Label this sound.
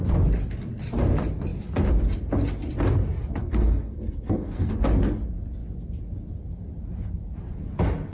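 footsteps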